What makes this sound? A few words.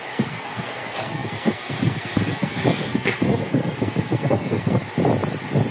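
sponge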